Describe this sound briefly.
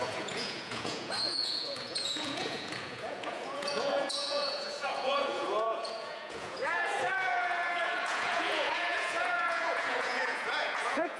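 Basketball game play in a gym: a basketball bouncing on the court, short high sneaker squeaks, and players' shouting voices, all echoing in the large hall.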